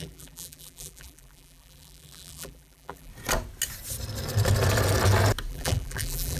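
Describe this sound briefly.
Sheet-metal parts of a tinplate model steam locomotive handled and fitted together: scattered light clicks and knocks.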